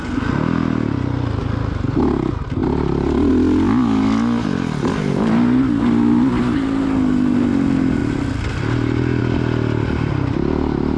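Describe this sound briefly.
Honda CRF450R's single-cylinder four-stroke engine under hard riding, heard from on the bike.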